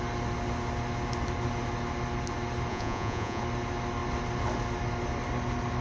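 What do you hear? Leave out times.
Running noise of a moving train heard from on board.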